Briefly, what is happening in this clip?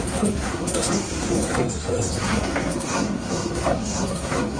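Cow being milked by hand.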